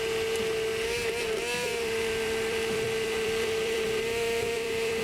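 Hand-held immersion blender running at high speed in a tall beaker, blending a thick walnut sponge-cake batter: a steady motor whine, its pitch wobbling briefly about one and a half seconds in.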